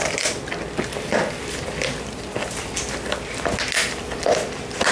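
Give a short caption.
A Cane Corso gnawing a giant knotted milk-bone chew, with irregular crunching and crackling bites.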